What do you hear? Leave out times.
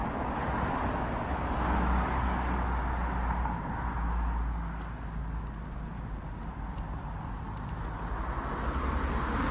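Road traffic on a city street: cars passing one after another, their tyre and engine noise swelling and fading several times.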